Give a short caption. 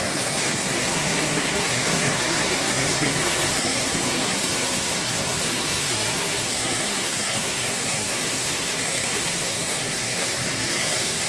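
Steady din of factory production machinery running in a large hall: a continuous rushing noise with faint steady hums.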